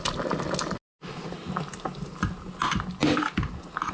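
A fork scraping and tapping on a plastic cutting board as chunks of raw bluefish are pushed off it into a pot of simmering stock, a run of sharp irregular clicks that is loudest near the end. The sound cuts out for a moment about a second in.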